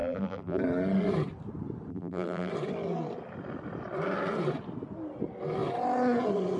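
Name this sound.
lion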